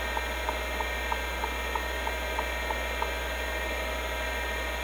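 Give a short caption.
Seagate ST-251-1 MFM hard drive running a disk benchmark: a steady spindle whir.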